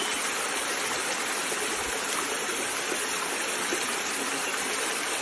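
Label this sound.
stream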